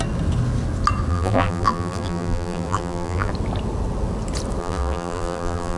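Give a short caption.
A creature eating from a bowl.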